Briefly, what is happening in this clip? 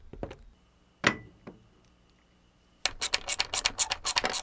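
Workshop hand-tool sounds on metal parts: scattered sharp clicks.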